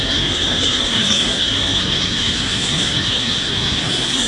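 A steady, high-pitched insect chorus drones without a break over an even low rumble.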